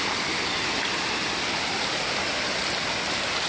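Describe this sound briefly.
Ocean surf breaking and washing up the beach: a steady rush that swells and eases.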